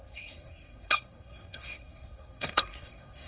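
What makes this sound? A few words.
fork and pot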